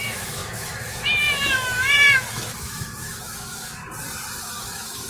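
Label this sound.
cat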